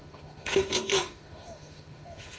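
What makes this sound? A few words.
metal clink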